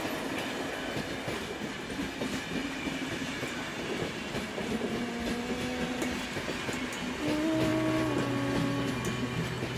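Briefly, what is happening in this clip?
A train passing on rails, heard as a continuous rumbling, clattering haze.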